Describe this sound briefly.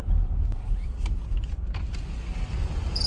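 Car cabin noise while driving slowly on an icy highway: a steady low rumble of tyres and engine.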